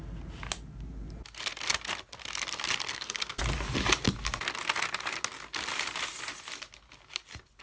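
Paper and plastic shipping bags crinkling and rustling as books are pulled out of them and stacked, with small knocks and clicks in between.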